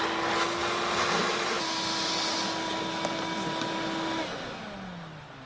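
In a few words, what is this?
shop vacuum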